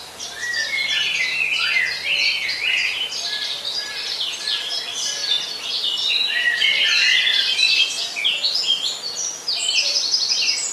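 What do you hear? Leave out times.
Several songbirds singing at once, a dense run of overlapping chirps and trills.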